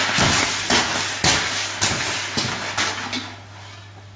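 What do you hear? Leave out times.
Scattered clinks and knocks of a metal pot lid being handled on a small wood-burning stove, with a few faint voices in between.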